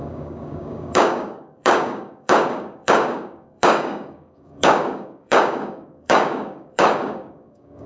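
Nine 9x19 mm shots from an STI Edge pistol, fired in quick succession about two thirds of a second apart with a slightly longer pause after the fifth shot. Each shot rings out with a long echo in the enclosed hall.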